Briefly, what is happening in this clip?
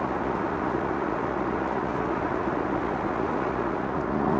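Steady cabin noise of an Airbus A330-300 in cruise: an even rush of airflow with the drone of its Rolls-Royce Trent 700 engines underneath.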